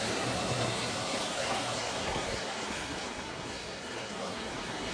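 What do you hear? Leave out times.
Sea surf breaking on a sandy beach in a steady loud rush, with wind buffeting the microphone.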